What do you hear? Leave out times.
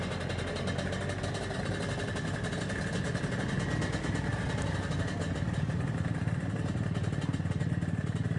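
Drag-racing motorcycle engine running loud and steady at high revs.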